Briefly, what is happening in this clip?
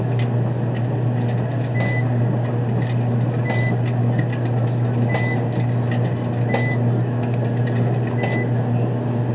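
Laundromat washing machine beeping as its panel is worked by hand.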